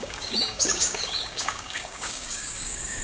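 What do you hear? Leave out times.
Swamp-forest ambience: scattered bird chirps and calls over a low outdoor hush.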